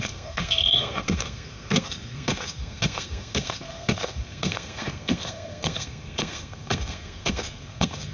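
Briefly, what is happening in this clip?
Wood being chopped with a hand tool.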